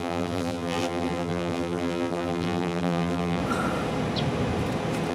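Steady background hum and hiss with a few faint ticks, one about half a second in and others later.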